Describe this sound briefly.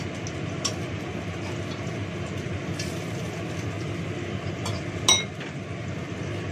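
Several sharp clinks of pans, plates and utensils being handled on a kitchen counter, over the steady whoosh of a kitchen range hood fan.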